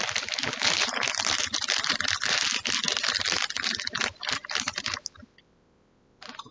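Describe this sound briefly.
Dense, rapid clicking and crackling close to the microphone, in two stretches.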